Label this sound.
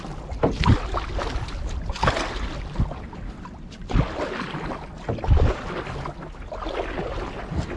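canoe paddle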